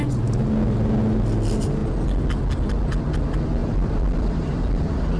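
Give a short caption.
Loud, steady road and engine rumble inside a moving car's cabin, heavy in the low end.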